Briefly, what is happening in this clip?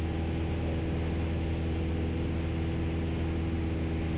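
Piper PA-28 light aircraft's piston engine and propeller heard inside the cabin, a steady, even drone with a deep hum. The aircraft is climbing on engine power after takeoff.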